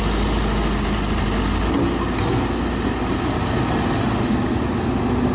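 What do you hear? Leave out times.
Heavy dump truck's diesel engine running steadily, with scattered sharp knocks and clanks.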